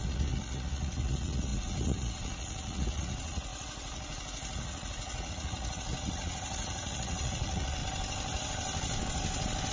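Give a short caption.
The 5 HP engine of a walk-behind mini power tiller running steadily as the machine is driven through the soil between crop rows.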